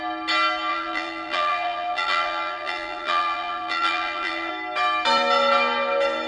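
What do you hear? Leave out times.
Church bells pealing in a quick run of strikes, each tone ringing on under the next.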